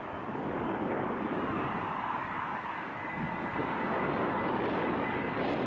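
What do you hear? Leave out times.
Boeing 737 MAX 8's CFM LEAP-1B turbofan engines on final approach: a jet rumble with a steady whine, growing louder as the airliner nears.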